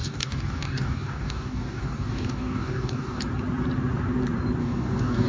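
A steady low engine-like hum, slowly growing louder, with many small quick clicks from a baby monkey eating and a snack wrapper being handled.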